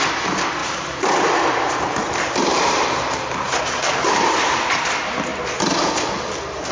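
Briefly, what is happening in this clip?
Tennis rally on a clay court.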